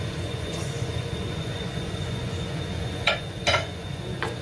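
A metal spoon clinking against a stainless steel pot about three times, a little after three seconds in, after measuring soy sauce, over a steady low kitchen rumble.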